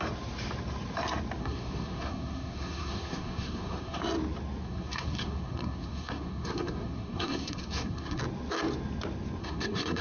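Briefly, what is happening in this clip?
Handling noises as a print engine and its ink tubing are fitted into a metal print head housing: scattered small clicks, taps and light rubbing.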